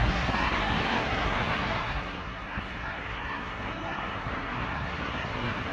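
Steady rush of road traffic under a road bridge, with wind buffeting the microphone. The noise drops a step about two seconds in.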